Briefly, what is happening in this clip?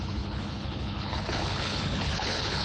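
Vehicle engines running steadily with a low hum and road noise.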